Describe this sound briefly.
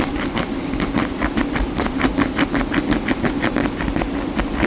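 Bamboo ear pick scratching close to the microphone: rapid little scraping strokes in runs, with brief pauses in between.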